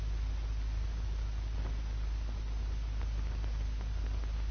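Steady hiss and low hum of an old film soundtrack, with a few faint crackles.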